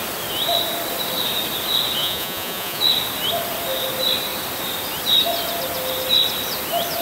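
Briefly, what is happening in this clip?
Birds calling over steady faint ambience.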